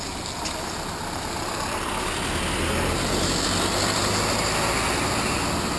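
Street traffic noise mixed with wind rushing over a moving bike-mounted camera's microphone, with a low rumble that swells a few seconds in and eases off.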